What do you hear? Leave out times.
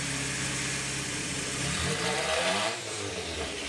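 Turbocharged Toyota 2RZ-FE 2.4-litre four-cylinder in a Tacoma, idling through a 2.5-inch straight-pipe exhaust with no muffler and revved several times, each rev rising and falling back to idle.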